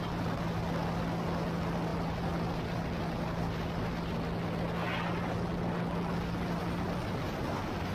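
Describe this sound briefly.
Motorcycle engine running at road speed under heavy wind rush on the onboard microphone.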